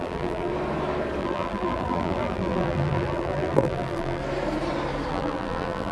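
Steady low engine drone of a vehicle, with a single click about three and a half seconds in.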